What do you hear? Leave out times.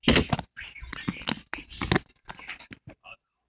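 Handling noise on a phone microphone: irregular clicks, knocks and scraping rustles as the phone is moved and rubbed against fabric.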